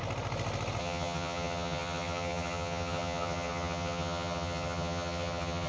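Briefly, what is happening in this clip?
Eicher 364 tractor's two-cylinder, air-cooled diesel engine running steadily under load while driving a seven-foot rotavator through the soil.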